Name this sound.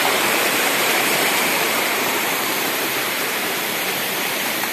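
stream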